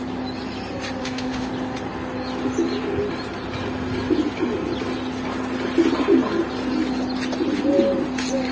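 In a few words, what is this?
pigeon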